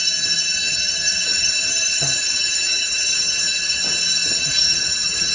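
Building fire alarm bells ringing loudly and without a break during a fire alarm test.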